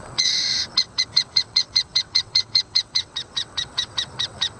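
Harpy eagle calling: one longer high note, then a rapid, even series of about twenty short, sharp, high calls, about five a second, growing a little weaker near the end.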